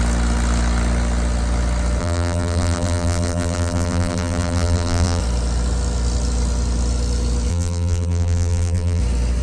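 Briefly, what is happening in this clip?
Large tractor engine running steadily at a constant speed.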